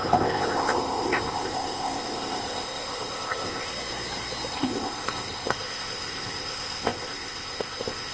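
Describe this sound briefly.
Scuba regulator exhaust bubbles heard underwater.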